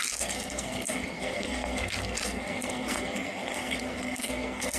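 A boy biting and chewing a snack close to the microphone: a few scattered short crunches and clicks, the loudest just after the start, over a low steady room hum.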